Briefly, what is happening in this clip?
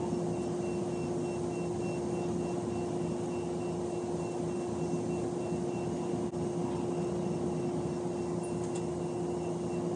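A steady hum at one constant pitch, like a motor or appliance running without change.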